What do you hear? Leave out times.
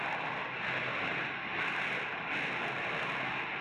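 Armadillo Aerospace mod rocket vehicle's engine firing: a steady rush of exhaust noise.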